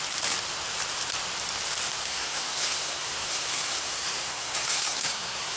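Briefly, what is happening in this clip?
Steady outdoor hiss with a few brief rustles of dry leaf litter and twigs from a person crouching and shifting on the forest floor.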